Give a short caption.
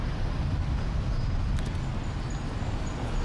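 City street traffic.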